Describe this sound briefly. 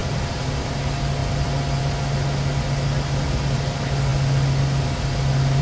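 Steady in-flight noise inside a Bombardier Challenger 350 jet: a constant low hum with a faint higher steady tone over even air and engine noise.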